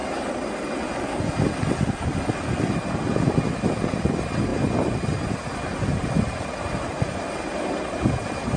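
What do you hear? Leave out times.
Helicopter noise: a steady engine drone with a faint high whine under heavy, irregular wind buffeting on the microphone.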